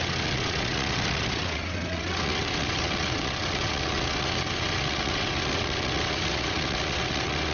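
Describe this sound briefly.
Skid steer loader's engine running steadily while powering a bale slicer attachment that is shedding shredded bale material through its grate.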